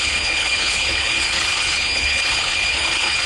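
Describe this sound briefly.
Cordless drill running slowly and steadily with the trigger only lightly pressed, turning a subwoofer voice-coil former as copper wire is wound onto it; a steady high whine from the drill motor.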